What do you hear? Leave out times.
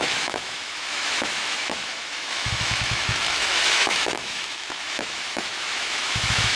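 Fireworks display: shells going off with many sharp bangs at irregular intervals, several close together in places, over a steady crackle of burning stars.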